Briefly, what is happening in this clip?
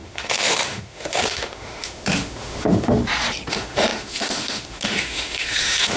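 Tape being peeled off epoxy-filled wooden panels in repeated ripping pulls, with crinkling as it comes away and fingers scraping at the edges.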